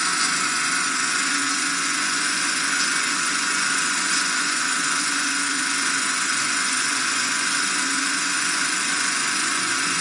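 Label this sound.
whir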